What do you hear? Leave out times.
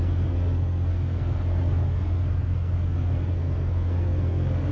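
Cessna 150's Continental O-200 four-cylinder engine and propeller droning steadily in cruise, heard inside the cabin, with a hiss of rushing air over it.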